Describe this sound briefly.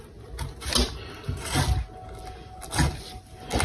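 A fillet knife making about a dozen sharp, irregular clicks and ticks as it cuts a fillet off a walleye's rib cage.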